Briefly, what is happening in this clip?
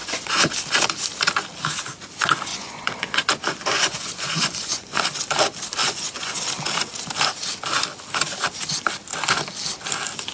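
Plastic air filter housing being fitted to a pocket bike's carburettor and its screw driven in with a nut driver: scattered light clicks, taps and scraping, with a few sharper clicks standing out.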